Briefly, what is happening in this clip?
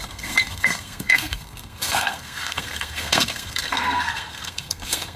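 Stone pestle knocking against a stone mortar while sambal is ground.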